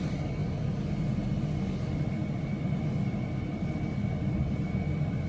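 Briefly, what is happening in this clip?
Road and engine noise of a Dodge Charger driving along a runway, heard inside its cabin.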